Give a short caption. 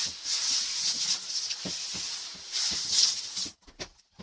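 Handheld shower head spraying water to rinse a bathtub and bathroom walls.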